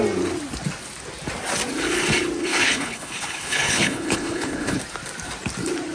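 Dove cooing: a low coo of about a second, repeated about every two seconds, three times. Between the coos come short bouts of rustling and scraping.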